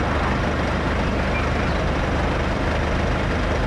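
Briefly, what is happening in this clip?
Steady hum of road vehicles idling while they wait at the closed crossing, with three brief sharp clicks.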